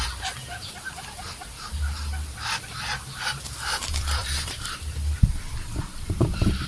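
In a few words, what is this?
duck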